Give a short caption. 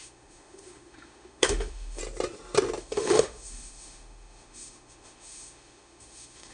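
KitchenAid Classic Plus tilt-head stand mixer running steadily with its flat beater, creaming shortening and sugars.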